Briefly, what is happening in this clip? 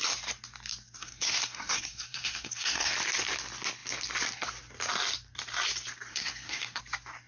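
A mailing package being torn open, its packaging crinkling and ripping in irregular bursts, with a couple of sharper tears.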